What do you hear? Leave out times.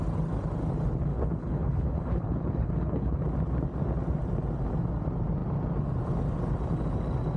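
Royal Enfield Classic 350 single-cylinder engine running steadily under way at road speed, with wind and tyre noise.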